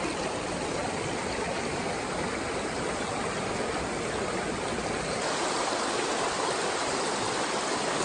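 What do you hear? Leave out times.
Small rocky mountain creek rushing and splashing over stones and a little cascade: a steady water noise.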